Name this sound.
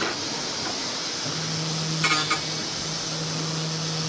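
power tool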